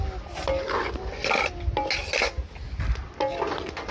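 A wooden spatula stirring a thick mixture in a large iron wok, scraping and knocking irregularly against the metal. Some knocks leave a short metallic ring from the wok.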